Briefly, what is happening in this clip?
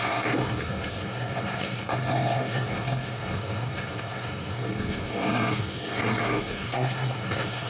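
Sabudana vadas deep-frying in a steel kadai of hot oil, a steady sizzle.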